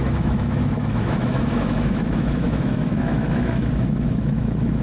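Diamond DA40 Diamond Star's single piston engine and propeller running with a steady, loud drone, heard inside the cockpit.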